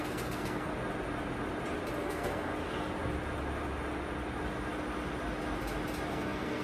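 Steady dark rumbling drone with a low held hum, a horror-film ambience; the deep rumble swells from about three seconds in and eases near six seconds.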